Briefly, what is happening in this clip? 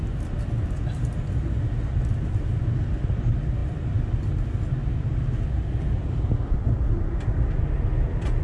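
Steady low rumble heard inside a moving Amtrak passenger train car as it runs along the track.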